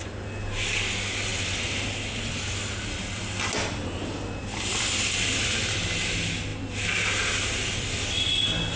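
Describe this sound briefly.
Sliding pleated mosquito net screen being pushed along its track by hand: stretches of rasping hiss as the frame and folded mesh slide.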